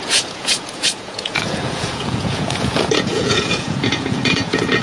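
Dry sticks snapping sharply a few times. About one and a half seconds in, a small wood fire in a Dakota fire hole flares up and settles into steady crackling and rushing.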